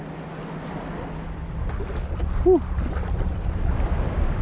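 Wind buffeting the microphone over water sloshing and splashing around a kayak being brought through shallow water, the rumble getting stronger about halfway through.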